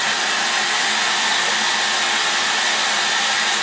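Hair dryer running on high, its nozzle pushed down a hole in the lid of a plastic storage container, blowing a steady rush of air.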